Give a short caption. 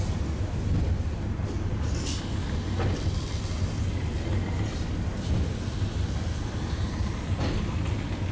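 Eizan Cable funicular car running uphill on its rails, heard from inside the car: a steady low rumble with a few sharp clacks at uneven intervals.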